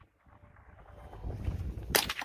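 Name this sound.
rifle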